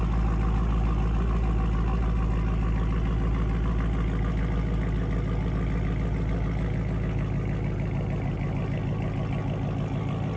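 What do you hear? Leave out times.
Dodge Charger Scat Pack's 392 HEMI V8 running at a steady idle, heard through its exhaust as the car creeps forward off the ramps.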